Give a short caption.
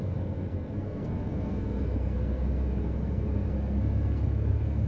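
Motor vehicle driving along a paved road: a steady low engine and tyre rumble that swells and eases slightly.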